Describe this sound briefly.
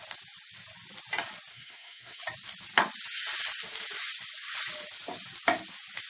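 Bread toast frying in a hot pan, sizzling steadily, with a few sharp clicks from a spatula against the pan.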